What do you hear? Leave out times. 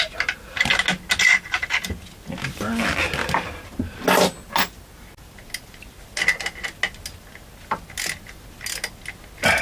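Irregular metal clicks and clinks of hand tools on an alternator mount on a marine diesel engine, as the replacement alternator is fitted.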